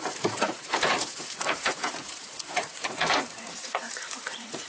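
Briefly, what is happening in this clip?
Dry hay rustling and crackling in a rabbit hutch as it is handled and the rabbits feed, with many irregular light clicks and a few louder crackles.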